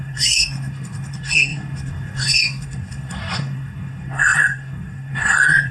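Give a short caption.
Pet parrot screeching.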